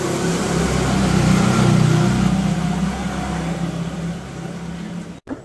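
Motor vehicle passing by: a steady engine hum that swells to its loudest about two seconds in and then fades, cut off abruptly near the end.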